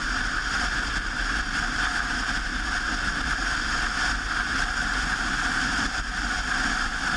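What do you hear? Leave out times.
Steady rushing noise of a bicycle in motion: wind on the microphone and tyres on the road, with a deep rumble and no distinct events.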